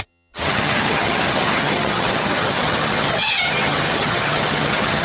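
Muddy floodwater swollen by prolonged rain rushing and churning over rocks: a loud, steady rush of water. The sound cuts out briefly near the start, and a short faint tone rises through the rush about three seconds in.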